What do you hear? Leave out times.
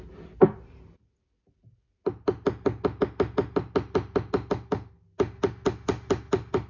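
Small jewellery hammer striking copper wire on a small metal anvil to flatten it: two single louder knocks.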